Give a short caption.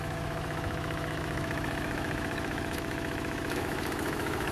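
Kubota walk-behind tractor's single-cylinder diesel engine running steadily under load while rotary tilling.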